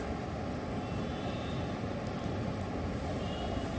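Steady low rumble and hiss of outdoor background ambience, with no distinct sound event.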